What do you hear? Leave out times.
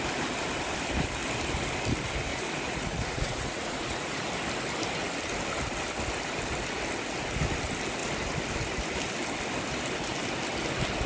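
Heavy rain pouring onto a flooded paved yard: a steady hiss of falling rain and splashing water.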